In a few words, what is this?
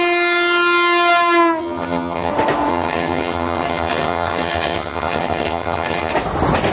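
passing train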